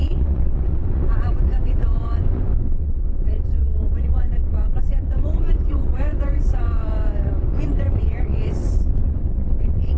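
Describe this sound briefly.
Two people talking inside a moving car over a steady, loud rumble of road and engine noise at motorway speed.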